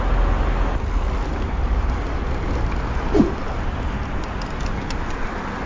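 Wind rushing over the camera microphone, with tyre and traffic noise, as an electric mountain bike rides along a city street. A brief falling squeak about three and a half seconds in, and a few faint clicks later.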